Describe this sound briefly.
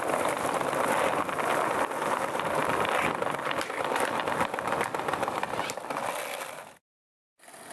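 Skateboard wheels rolling loudly over concrete and paving slabs, broken by the sharp clacks of tail pops and board landings.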